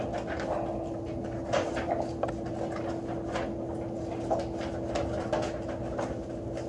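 Classroom room tone: a steady low hum with scattered small clicks and rustles of paper and movement.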